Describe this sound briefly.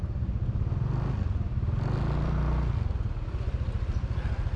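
Small motorbike engine running at low speed.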